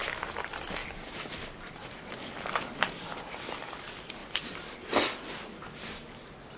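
Rustling of a white cloth tapestry being handled and folded, with scattered light taps and a louder, brief swish of the fabric about five seconds in.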